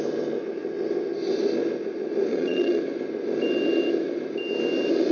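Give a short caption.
Steady running hum from a radio-controlled 10x10 roll-off dump truck.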